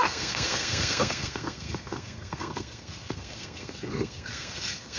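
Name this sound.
cat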